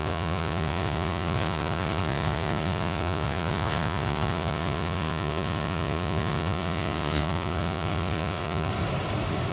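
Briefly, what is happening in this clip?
Steady hum and hiss of an induction cooktop running at high power under a pot of simmering noodles.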